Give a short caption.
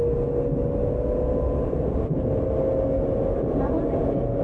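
Tokyu 9000 series electric train heard from on board: the early Hitachi GTO-VVVF traction drive and motors whine steadily, rising slowly in pitch as the train picks up speed, over a constant rumble of wheels on rail.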